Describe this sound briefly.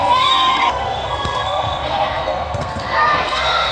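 Indoor volleyball being played: the ball being struck and bouncing at intervals, under steady indistinct calling and chatter from players and spectators in a large echoing hall.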